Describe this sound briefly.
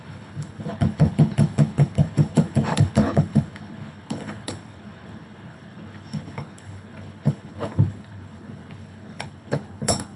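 Metal whisk stirring thick foamy slime in a glass bowl: sharp clicks of the wires against the glass, coming in fast runs with pauses between.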